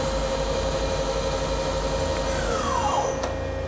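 Doosan Lynx 220LMSA CNC lathe's main spindle running at 3,000 RPM with a steady whine and hum. About two seconds in it spins down, its whine falling in pitch, followed by a sharp click.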